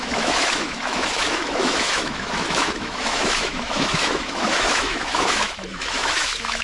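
Footsteps splashing through shallow lake water, close up, a splash about every half second; the splashing dies down near the end as the water thins out onto the sand.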